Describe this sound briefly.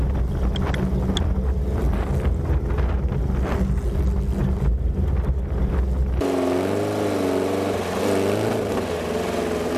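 Volkswagen Baja Bug engine driven hard on a dirt trail, with a heavy deep rumble and a rapid crackle.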